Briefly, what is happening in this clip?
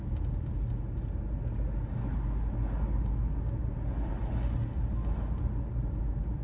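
Steady low rumble of a car driving on city roads: engine and tyre noise.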